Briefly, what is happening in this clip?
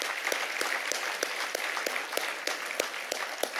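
Audience applauding.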